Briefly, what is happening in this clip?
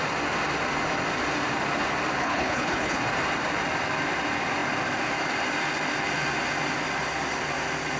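Metal lathe spinning up, running steadily while a cutting tool turns down a steel bar.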